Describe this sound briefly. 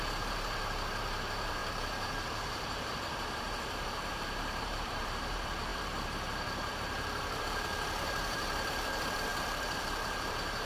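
Cummins diesel engine of a Ford F-650 dump truck idling steadily.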